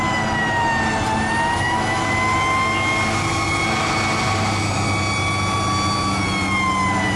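Emergency vehicle siren sounding a slow wail: its pitch dips about half a second in, rises again, and starts falling near the end, over a steady low engine hum.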